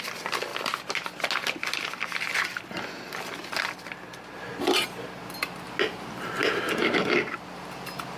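Clear plastic fish packaging crinkling and rustling as the fillet is pulled out of the bag onto a plate, with a few sharper clicks and taps.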